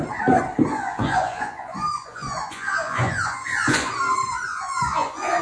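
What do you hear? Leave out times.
Beagle puppies whining and yipping: many short, high calls, several falling in pitch, with soft thumps between them.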